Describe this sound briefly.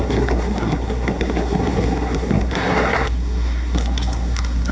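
Dry tapioca pearls pouring and clattering into a glass measuring cup, a dense rattle of many small hard clicks over a steady low hum.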